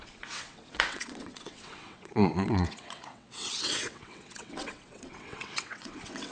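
Close-miked chewing and biting of cheesy tacos de alambre, with small wet mouth clicks. A short hummed voice sound comes about two seconds in, and a brief hissing squirt of crema from a squeeze pack about three and a half seconds in.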